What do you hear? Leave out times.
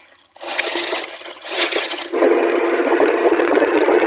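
Thin plastic bags and wrappers crinkling as they are handled.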